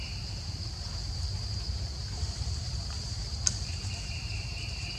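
Insects in a steady high chorus, with a lower second buzz that drops out just after the start and returns about four seconds in. A single sharp click sounds near the end, over a low rumble.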